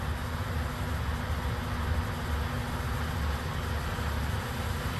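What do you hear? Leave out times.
Combine harvester and the tractor pulling the grain cart beside it running steadily with a heavy diesel rumble as the combine harvests corn and unloads grain.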